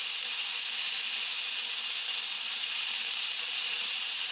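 Vintage Micronauts Microtron toy's small electric motor and plastic gear train running, turning the arms and drill bit, with a steady, noisy high whirr. The repaired gears, glued back after cracking loose on their axles, are all working, and the noise is normal for this toy rather than a fault.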